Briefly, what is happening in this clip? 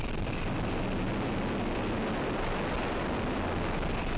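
Electric motor and propeller of an FPV fixed-wing RC plane, heard close up over a constant wind rush.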